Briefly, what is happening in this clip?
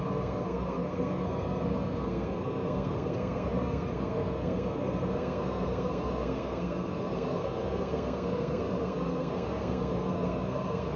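Handheld propane torch burning steadily with an even rushing flame noise while it heats an aluminum branding iron.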